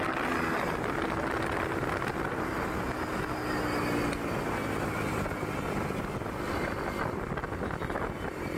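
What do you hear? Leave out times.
Bajaj Pulsar NS200's single-cylinder engine through a custom exhaust, pulling under load while riding.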